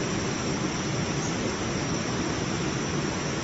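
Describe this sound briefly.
Steady high-pitched chorus of insects.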